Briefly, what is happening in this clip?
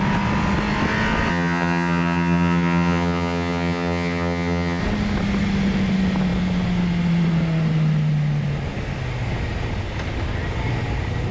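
Motorcycle heard onboard with heavy wind on the microphone. Its engine note climbs.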